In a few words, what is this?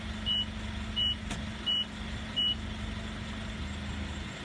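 forklift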